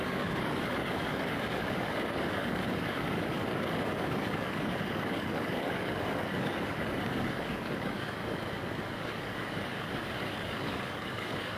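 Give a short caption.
Steady rushing wind and road noise on the microphone of a moving motorcycle.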